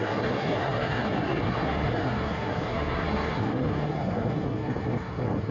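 Tracked combine harvester (Banglamark MS-1200) running while cutting rice: an even, loud mechanical noise of engine and threshing machinery, with a faint steady tone that fades out about three and a half seconds in.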